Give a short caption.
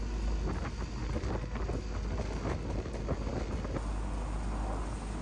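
Steady motor-vehicle engine noise with a deep, constant rumble underneath.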